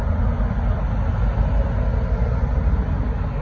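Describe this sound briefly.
Street traffic: a steady rumble of cars and pickups driving past, starting abruptly a moment in.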